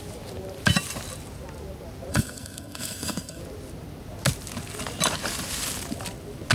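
A hoe chopping into hard, dry soil four times at uneven intervals, each sharp strike followed by clods crumbling and scattering.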